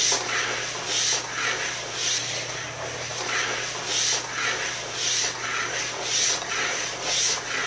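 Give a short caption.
Hand-cranked PrimoGraf drawing machine at work.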